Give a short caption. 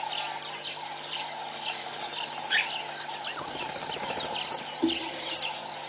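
Evening insect chorus: a regular high-pitched chirping pulse repeating steadily, mixed with many quick falling chirps, over a steady low hum.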